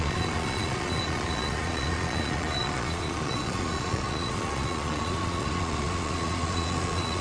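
Hydraulic roll-splitter guillotine running while its blade cuts through a paper roll: a steady mechanical hum with a constant high whine.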